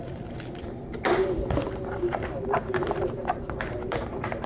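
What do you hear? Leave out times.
Cardboard trading-card boxes and foil-wrapped packs being handled and set down on a tabletop.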